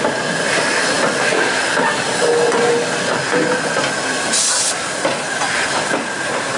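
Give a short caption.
Peppercorn A1 steam locomotive 60163 Tornado and its coaches rolling past close by, the wheels clicking over the rail joints.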